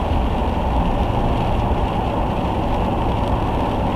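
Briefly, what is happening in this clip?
Steady noise of a car driving in rain: tyres on the wet road and the engine running, even throughout with no sudden events.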